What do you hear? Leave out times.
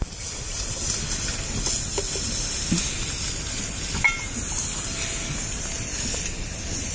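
Hissing noise.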